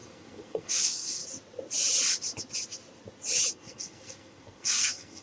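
Stylus tip scratching across a paper-effect matte screen protector on an iPad as she draws. About half a dozen short strokes are heard, each a brief scratchy hiss, with small ticks between them. It is the sound of a pencil on paper.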